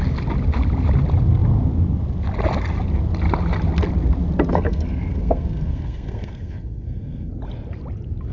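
Water sloshing against a kayak hull under a steady low rumble, while a hooked small herring splashes at the surface. A few sharp splashes and knocks come between about two and a half and five and a half seconds in, then it quietens.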